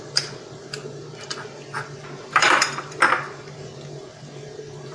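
A utensil clinking and scraping against a glass bowl while the skin is peeled off a cooked tomato: scattered light clicks, with a louder clatter about two and a half to three and a half seconds in.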